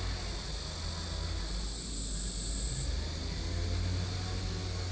獅頭山公園, Jinshan District, New Taipei City - Cicadas cry
Cicadas cry, Mower noise
Sony PCM D50+ Soundman OKM II
Jinshan District, New Taipei City, Taiwan, 11 July 2012, ~09:00